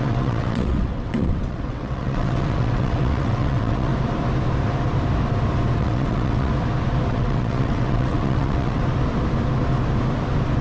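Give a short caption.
Sharp metal knocks and taps, about nine in all and several in close pairs, from parts and hand tools being worked at a VW front wheel hub.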